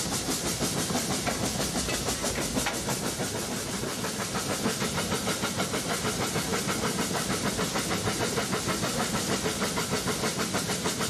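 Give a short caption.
The narrow-gauge steam tank locomotive The Countess, a Beyer Peacock 0-6-0T, running along the line with a steady, rapid exhaust beat and the hiss of steam, heard close up from the engine itself.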